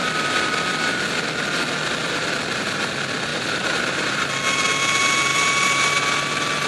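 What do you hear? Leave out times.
Sport motorcycle engine running while the bike cruises along a winding road, with heavy wind and tyre noise on the on-bike microphone. The engine note rises and falls gently with the throttle through the curves.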